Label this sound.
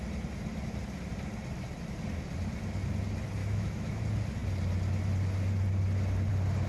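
car engine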